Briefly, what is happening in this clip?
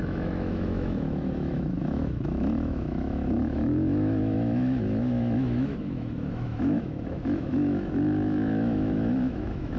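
Off-road motorcycle engine running hard as it is ridden.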